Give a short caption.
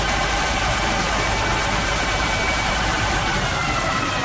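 Water tanker truck running steadily while it sprays water from its rear spray nozzles: a low engine hum under a dense, steady hiss of spray, with a few faint whining tones.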